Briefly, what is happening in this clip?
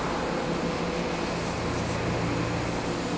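Steady low rumble and hum of an underground subway station, with a few faint clicks.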